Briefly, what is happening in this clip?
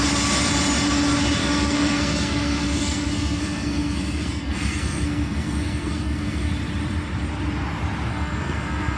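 Freight train rolling away along the track, its rumble slowly fading.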